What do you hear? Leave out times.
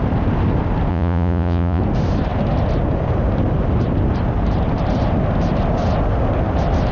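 Car driving along a rural road: a steady, heavy low rumble of tyres and running gear with wind buffeting the microphone, and short sharp ticks scattered throughout.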